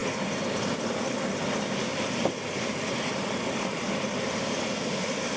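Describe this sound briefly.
Medical helicopter running on the ground, a steady turbine whine with the rotor's low, pulsing beat.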